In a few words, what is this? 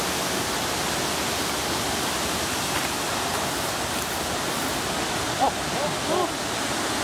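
ambient noise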